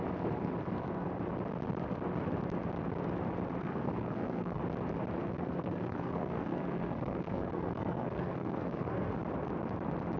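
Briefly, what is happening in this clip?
Honda CBR650R inline-four engine running steadily at a cruise, a constant hum under a thick rush of wind and road noise on the rider's microphone.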